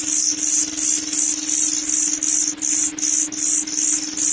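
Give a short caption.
Pied bushchat nestlings begging at the nest as a parent feeds them.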